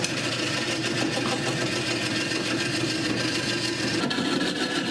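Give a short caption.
Wood lathe spinning a wooden blank while a turning chisel cuts into it: a loud, continuous cutting and scraping noise over the machine's hum.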